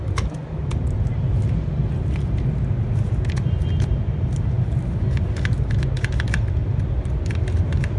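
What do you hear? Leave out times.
Small plastic clicks and rattles as a cordless drill's gearbox and clutch collar are turned and pushed into place on a new motor, over a steady low background rumble.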